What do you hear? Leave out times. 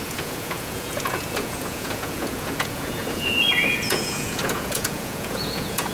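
Domestic hens clucking.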